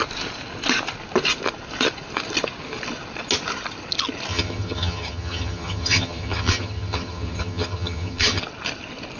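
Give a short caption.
Chicken curry cooking in an iron kadai over an open wood fire: scattered sharp crackles and ticks from the fire and the pan, with a steel ladle stirring. There are two clusters of dull low thumps.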